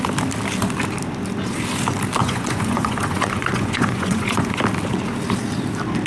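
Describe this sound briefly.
Hands squeezing and kneading a thick wet paste of Holi colour powder and sand in a steel bowl.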